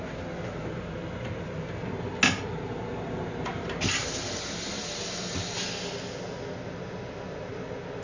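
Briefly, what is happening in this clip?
A Long Island Rail Road M7 railcar toilet flushing.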